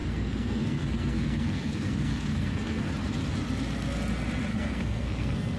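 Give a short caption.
Model trains running on the layout: a steady whirring rumble of small motors and wheels rolling on the track.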